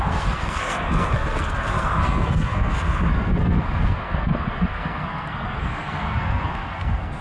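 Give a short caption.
Footsteps on dry, mown grass stubble, with irregular soft thuds, and a low rumble of wind on the microphone.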